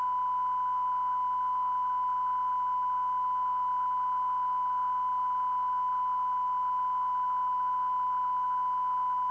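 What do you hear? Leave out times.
A steady, single-pitched test tone recorded on a VHS tape after the programme, held unchanged for almost half a minute with faint tape hiss under it.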